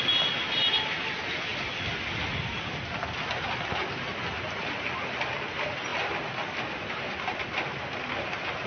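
Heavy rain falling steadily on a wet paved street, an even, unbroken hiss of rain on the road and on parked vehicles.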